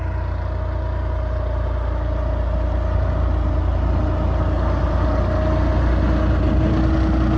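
Diesel tractor engines running steadily under load, with a steady whine. The sound slowly grows louder. The New Holland 3630 is pulling in first gear and bogging down.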